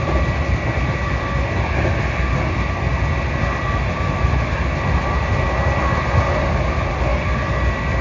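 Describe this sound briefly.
Steady running noise inside a moving ScotRail passenger train carriage: the rumble of wheels on the track with a faint steady whine.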